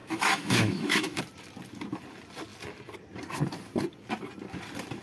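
A cardboard box being opened by hand: the taped flaps are cut and pulled apart with several sharp tearing and scraping strokes in the first second and a half, followed by quieter rustling of the cardboard.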